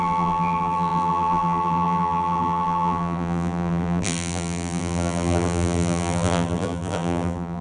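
Hokuso Railway 7300 series train door cycle: a steady two-tone door warning buzzer sounds for about three seconds. Then a loud hiss of air starts, and the sliding doors work with several knocks as the panels stop, before the sound cuts off suddenly.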